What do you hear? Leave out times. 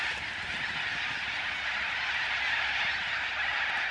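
A huge flock of little corellas screeching together in a dense, unbroken din.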